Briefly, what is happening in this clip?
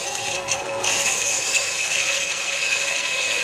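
Turning tool cutting into a large wooden stool blank spinning on a belt-driven wood lathe: a scraping cut in long spells broken by short pauses, over a steady hum from the running lathe.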